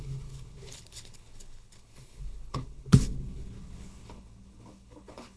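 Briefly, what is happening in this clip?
Baseball cards being handled on a desk: light rustling and flicks of card stock.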